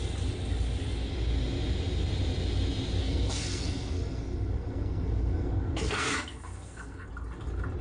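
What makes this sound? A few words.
toilet flush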